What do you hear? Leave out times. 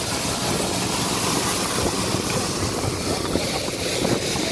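Boat engine running steadily under way, with water rushing past the hull and heavy wind noise on the microphone covering it as an even roar.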